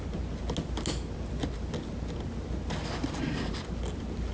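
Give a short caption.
Seam ripper cutting basting stitches in fabric piping: a few small sharp clicks.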